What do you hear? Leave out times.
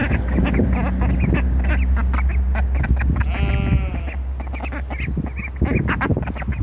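Young ducklings calling with many short peeps and quacks.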